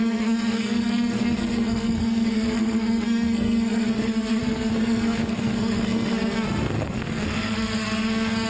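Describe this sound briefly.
DJI Flame Wheel F450 quadcopter's four brushless motors and propellers running in flight.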